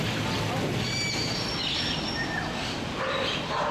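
Outdoor ambience: a steady background hiss with a few short bird chirps, and faint voices near the end.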